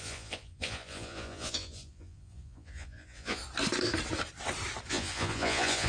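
Cardboard box being opened by hand: scattered taps and scrapes of the cardboard flaps, then from about four seconds in louder scraping and rustling as the flaps are folded back and the bubble-wrapped contents are handled.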